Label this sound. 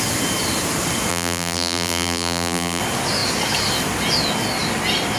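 bird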